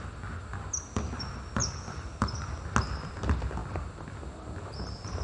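Basketball bouncing repeatedly on a court floor, irregular thumps about every half second, with short high squeaks in between.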